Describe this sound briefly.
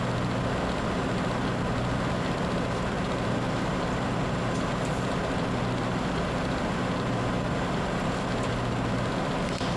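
A steady low hum over a constant hiss.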